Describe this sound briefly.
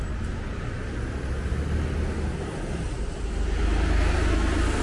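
Road traffic on a city avenue: a steady low rumble of cars passing.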